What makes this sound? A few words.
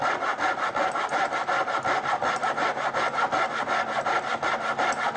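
coping saw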